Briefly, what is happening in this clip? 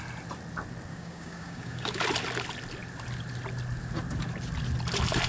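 A hooked spotted bass splashing at the surface as it is fought to the side of a jon boat, in three bursts.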